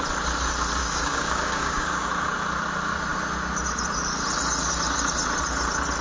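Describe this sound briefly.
Racing go-kart running at speed, a steady drone throughout.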